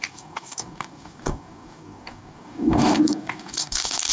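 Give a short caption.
Scattered faint clicks.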